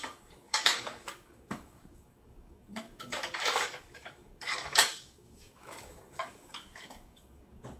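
Clicks and scrapes of a Classic Army M203 airsoft grenade launcher being handled and readied to fire, with a longer scrape a little after two and a half seconds in and a sharp snap about four and a half seconds in.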